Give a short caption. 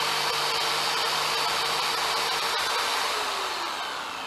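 Corded jigsaw with a scroll blade cutting through half-inch MDF: the motor whine rises sharply as it starts, runs at a steady speed with the rasp of the blade.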